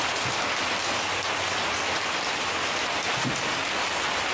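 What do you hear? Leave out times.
Rain falling on a metal shed roof, a steady dense patter of drops.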